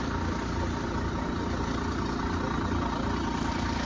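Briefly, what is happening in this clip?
A large vehicle's engine idling steadily.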